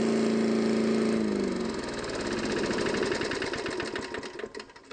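Late-1970s Briggs & Stratton single-cylinder lawn mower engine running steadily, then shut off about one and a half seconds in. Its pitch drops and it coasts down in slowing, fading chuffs until it stops near the end.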